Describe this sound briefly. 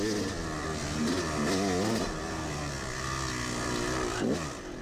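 Yamaha YZ250 two-stroke single-cylinder dirt bike engine revving up and down over and over as it is ridden through a muddy trail, heard from the bike itself. The owner says the bike has a roached clutch and a worn top end but still runs.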